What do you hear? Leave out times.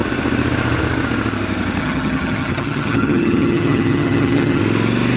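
Triumph Scrambler 1200 XC's 1200 cc parallel-twin engine running under way in city traffic. Its pitch rises and falls several times as the bike accelerates and slows.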